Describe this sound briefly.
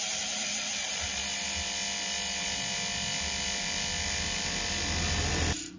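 Maspion electric hand mixer's small motor, casing open, test-running at speed with a loud, steady whirring whine, its rusted armature freshly sanded clean so it now spins.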